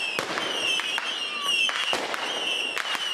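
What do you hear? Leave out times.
Fireworks going off in a rapid, continuous barrage: dense sharp cracks and bangs, with a high whistle running through them.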